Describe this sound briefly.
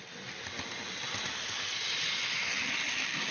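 Model trains running on the layout's track.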